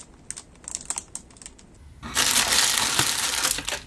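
Clear plastic bag around model-kit sprues crinkling as it is handled: a few faint scattered crackles at first, then a loud, continuous crinkling rustle from about halfway through until shortly before the end.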